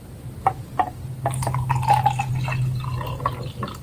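Water poured from a drinking glass into a speckled enamel mug: a faint trickle and drips starting about one and a half seconds in, after a couple of light clicks.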